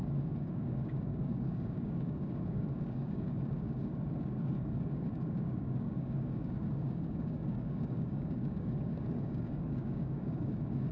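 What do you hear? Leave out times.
Steady drone of jet airliner cabin noise, engines and airflow heard from a window seat.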